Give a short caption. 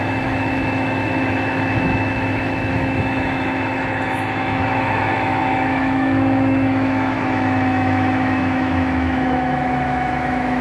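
Crane engine running steadily while holding a suspended load, with a steady whine over it.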